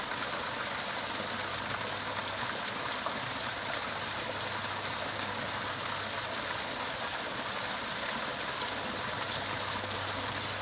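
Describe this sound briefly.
Small waterfall spilling over rocks into a shallow pool: a steady, continuous hiss and splash of falling water. A faint low hum comes and goes underneath.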